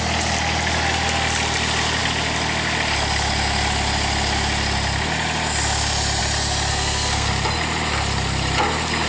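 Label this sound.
skid steer engine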